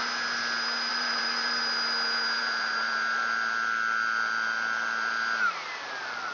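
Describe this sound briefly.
A model aircraft's motor and propeller run at a steady high whine, picked up by the camera on board.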